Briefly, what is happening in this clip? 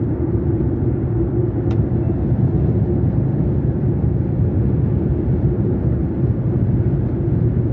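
Steady road and engine noise of a car cruising on a highway, a continuous low rumble.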